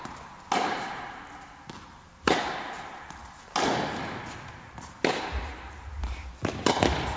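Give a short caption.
Tennis ball struck by rackets and bouncing on the court during a rally.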